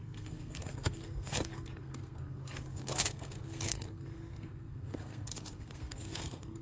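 Plastic comic-book bags rustling and crinkling as bagged comics are flipped through one by one in a box, a string of short brushing sounds over a low steady hum.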